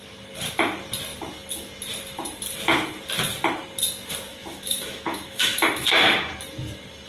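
A blade cutting and scraping through a maan kachu (giant taro) root: a run of short, irregular scrapes and cuts, the loudest and longest a little past six seconds in.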